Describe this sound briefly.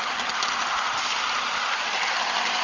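Ride-on live steam miniature locomotive on the move.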